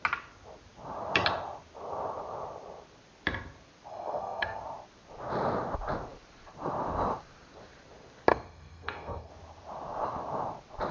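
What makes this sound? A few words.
breathing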